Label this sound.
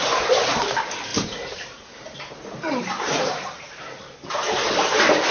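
wading water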